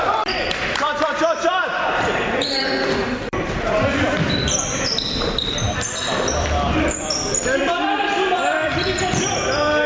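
Live basketball game sound on a gym floor: the ball bouncing, sneakers squeaking in short high chirps through the second half, and players' voices calling out.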